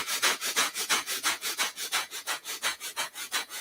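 Breath of fire: rapid, forceful breathing in and out through the nose, in a quick, even rhythm of several breaths a second.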